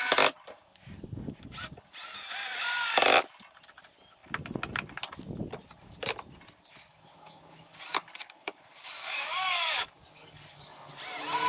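Cordless drill-driver driving screws into timber in several short runs, its motor whine rising and falling, between knocks of wooden pieces being set on the bench.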